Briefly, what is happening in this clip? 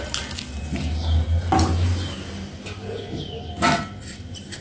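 Small knocks and clicks of TIG welding torch parts (ceramic cup, tungsten electrode, torch body) being handled and fitted with gloved hands.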